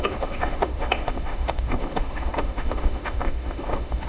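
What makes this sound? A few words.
eating noodles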